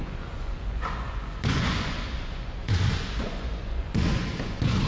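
A basketball bouncing on a hardwood gym floor: four sharp thuds about a second apart, each with a short echo.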